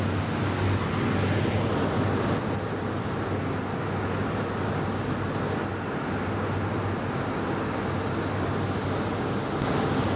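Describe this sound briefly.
Boeing B-17G's four Wright R-1820 Cyclone radial engines droning steadily in cruise flight, heard from inside the fuselage along with rushing slipstream wind.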